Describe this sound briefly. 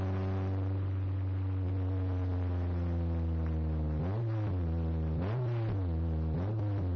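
Honda S2000's inline-four engine, heard from inside the cabin, accelerating up through the gears: the revs climb and drop back at each of several upshifts, hold steady at a cruise.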